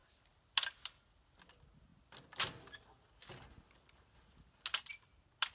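Irregular sharp clicks and knocks, about eight in all, from a lineman's hot stick working the elbow connectors in a pad-mounted transformer's cable compartment. Two duller thumps fall near the middle.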